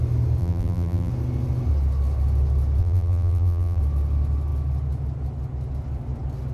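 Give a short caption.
Volvo B7TL double-decker bus's six-cylinder diesel engine heard from inside the lower deck, working hard as the bus accelerates on kickdown.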